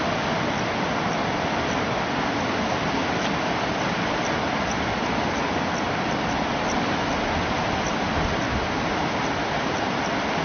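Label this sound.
river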